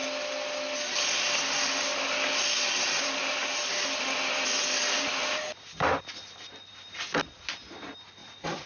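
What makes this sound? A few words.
table saw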